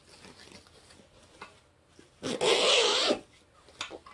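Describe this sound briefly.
Kirby cloth outer vacuum bag being handled.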